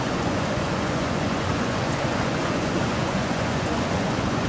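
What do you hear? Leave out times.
Fast, shallow river rushing over rapids: a steady, even rush of water.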